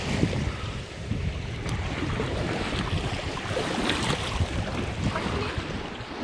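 Wind buffeting the microphone over small lake waves lapping, a steady rushing noise with a low rumble.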